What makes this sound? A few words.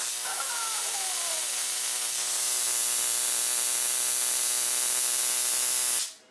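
electric arc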